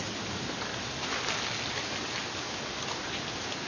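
Steady rain falling, an even hiss with no breaks.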